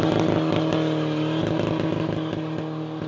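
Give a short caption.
BMW 1 Series diesel engine held at high, steady revs during a burnout with the rear tyres spinning.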